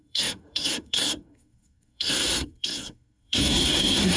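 Power drill driving a long wood screw at an angle through a 2x4 into a floor joist: three short trigger bursts, two more a second later, then a steady run of about two seconds in which the motor's pitch drops as the screw bites and pulls the wood tight.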